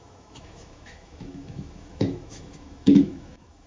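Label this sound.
wooden parts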